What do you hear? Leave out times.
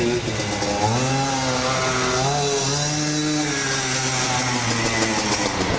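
1999 Yamaha Blaster ATV's single-cylinder two-stroke engine with an FMF exhaust, running and being revved up and down repeatedly.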